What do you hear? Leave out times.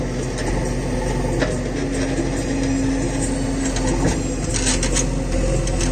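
JCB 3DX backhoe loader's diesel engine running steadily under load while the backhoe bucket digs into loose soil, with a few knocks from the bucket and arm.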